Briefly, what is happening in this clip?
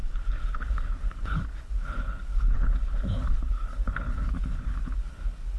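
Mountain bike riding down a leaf-covered dirt trail, heard through a helmet camera: a steady muffled rumble of wind and tyres over the ground.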